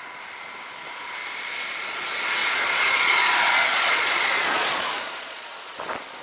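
Airbus A320 airliner on landing approach passing low overhead: its turbofan whine swells over a few seconds, peaks as it passes, then drops in pitch and fades. A brief thump near the end.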